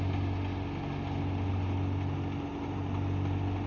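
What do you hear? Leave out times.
Tractor-driven wheat thresher running at speed, powered by a Fiat 480's three-cylinder diesel: a steady mechanical hum with a constant tone over a loud noisy rush.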